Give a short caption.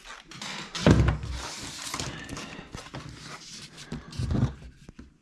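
Handling noise from a foam rubber seal strip being unrolled and measured out, with a few dull thumps.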